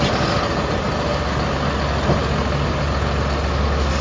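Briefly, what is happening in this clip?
John Deere 6.8-litre six-cylinder turbo diesel engine of a 2010 John Deere 7230 tractor running steadily, its pitch and loudness shifting a few times.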